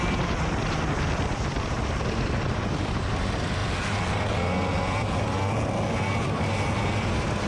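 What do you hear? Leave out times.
Racing kart engine heard onboard at race pace, its note rising as it accelerates and dipping as it slows for corners, with steady wind noise on the camera microphone.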